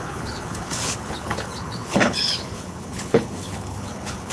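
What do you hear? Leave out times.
Scattered clicks and knocks of hand tools and plastic trim as a Chevy Suburban's front bumper and grille are unbolted and worked loose, with birds chirping in the background.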